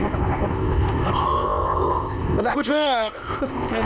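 Outdoor ambience beside a football pitch: a steady low rumble, with a voice calling out loudly about three seconds in.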